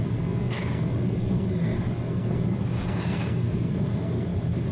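Aerosol whipped-cream can sprayed into the mouth: a short hiss of about half a second, about three seconds in, over a steady low hum.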